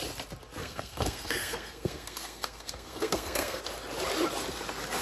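A diamond-painting canvas and its clear plastic cover rustling and crinkling as they are handled and rolled up, with scattered light taps and knocks.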